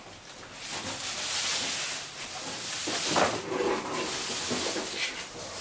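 Rustling and swishing of a bundle of freshly cut elephant grass leaves being handled and spread on a wooden rabbit hutch, with a sharper bump near the middle.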